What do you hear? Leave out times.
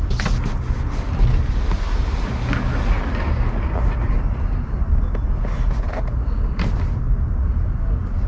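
Scattered light clicks and taps of a small dog's claws on a composite deck, over a steady low wind rumble on the microphone.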